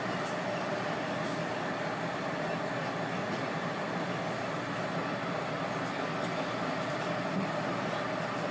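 Inside a WMATA CAF 5000-series Metrorail car running at speed through a tunnel: a steady, loud rumble of wheels on rail and running gear, with a faint steady tone. Two short knocks come late on.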